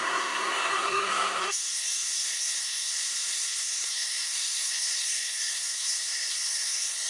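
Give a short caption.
One-step volumizing hot-air brush dryer running steadily: an even fan-and-airflow hiss with a thin steady whine.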